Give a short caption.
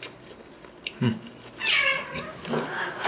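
Man chewing a mouthful of seaweed-wrapped rice ball, with soft mouth clicks.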